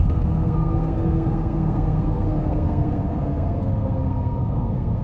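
Volvo Ailsa double-decker bus's diesel engine working hard under way, heard from inside the bus, its pitch slowly falling in the second half.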